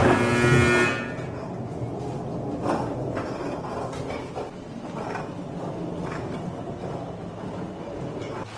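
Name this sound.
clatter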